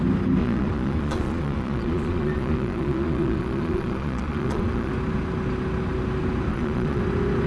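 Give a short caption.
A motor vehicle's engine running steadily with a constant hum, with a few faint clicks.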